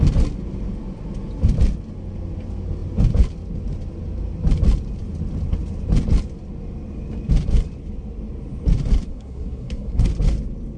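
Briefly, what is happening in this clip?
Car cabin road noise while driving on a toll road: a steady low rumble of engine and tyres.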